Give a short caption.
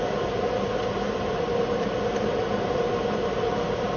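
Melting furnace running with a steady rushing noise as flames burn above the crucible of molten silver.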